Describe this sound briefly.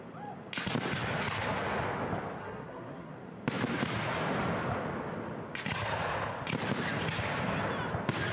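Fireworks display: aerial shells bursting with sharp booms, each trailing off in a long rolling echo.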